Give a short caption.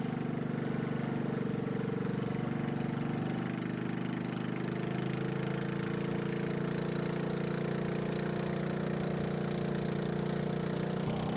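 Small engine of a pump boat running steadily under way, a constant drone at an even pitch.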